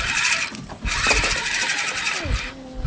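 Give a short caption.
Spinning reel cranked in repeated, uneven bursts while a hooked striped bass is reeled in under load.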